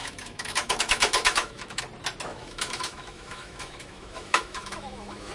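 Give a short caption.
Irregular sharp clicks and metallic knocks of hand tools at work on a jeep.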